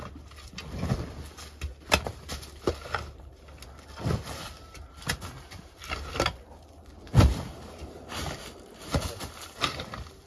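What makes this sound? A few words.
pick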